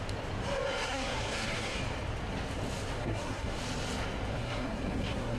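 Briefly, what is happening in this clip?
Steady low background rumble of the room.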